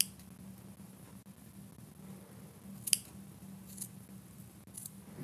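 Scissors making about four short, sharp snips spread a second or so apart.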